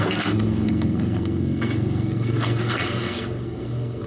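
A steady low hum, with faint rubbing and a few soft clicks scattered through it.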